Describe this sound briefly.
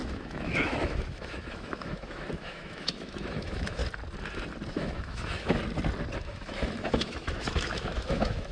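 Mountain bike riding down a dirt forest trail: tyres rumbling over dirt and roots, with frequent knocks and rattles from the bike over bumps.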